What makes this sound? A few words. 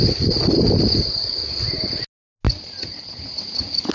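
cricket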